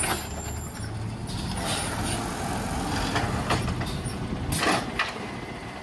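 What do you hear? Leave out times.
Peterbilt 320 side-loading garbage truck with a natural-gas engine, revving as its automated arm picks up and dumps curbside carts, with air-brake hisses and clunks of the carts and arm.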